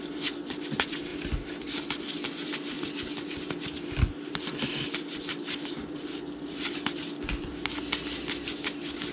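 Baseball trading cards being thumbed through by hand, a faint rustle and flick of card stock sliding past card, with one sharper click about four seconds in. A steady low hum sits underneath.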